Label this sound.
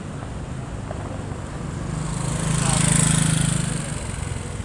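vehicle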